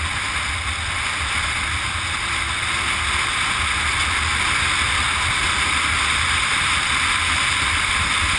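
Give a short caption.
Motorcycle riding at speed.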